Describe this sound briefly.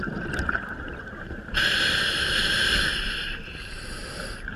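Scuba diver breathing through a regulator underwater.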